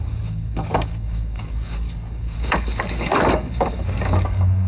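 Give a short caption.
Long wooden poles knocking against each other as they are pulled and dropped.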